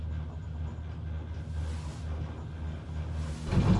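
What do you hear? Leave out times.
Steady low hum of a moving cable car heard from inside the cabin.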